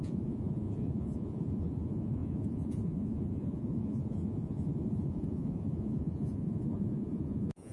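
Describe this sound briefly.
Steady, loud roar of jet airliner cabin noise in flight, strongest in the low range.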